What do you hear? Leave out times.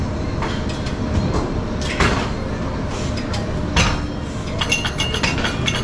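Gym background: a steady low rumble with scattered metallic clinks and clanks of weights.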